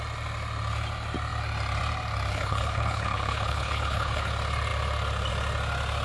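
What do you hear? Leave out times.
Eicher 551 tractor's diesel engine running steadily as it drives a rotary tiller through a field, growing fainter as the tractor moves away.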